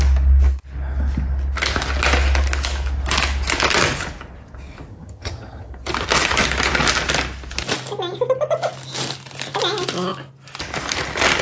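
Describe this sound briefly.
Thin clear plastic food bag crinkling and rustling in the hands, on and off, as slabs of cured pork-belly bacon are slid into it and it is handled.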